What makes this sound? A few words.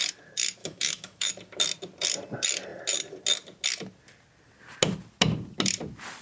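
ratchet wrench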